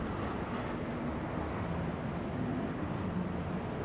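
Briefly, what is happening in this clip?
Steady background din of a busy indoor market hall, with shoppers' footsteps and voices blurred together over a constant low rumble.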